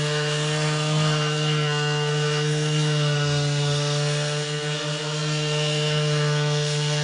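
Power sander running at a steady speed: an even motor hum with a hiss above it.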